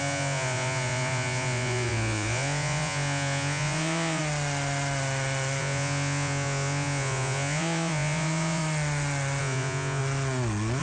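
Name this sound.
chainsaw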